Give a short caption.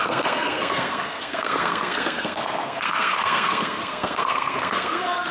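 Pickleball paddles striking a plastic pickleball and the ball bouncing on the court, a string of sharp pops in a large indoor hall, over indistinct voices.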